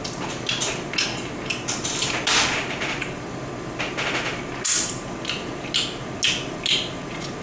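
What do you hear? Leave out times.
Eating sounds from BHC Bburinkle seasoned fried chicken: scattered crisp crunches and mouth clicks while chewing.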